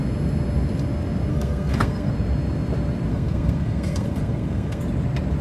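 Steady in-flight cabin noise of a Boeing 787: a low rumble and airflow hiss, with a few faint clicks, the sharpest about one and a half seconds in.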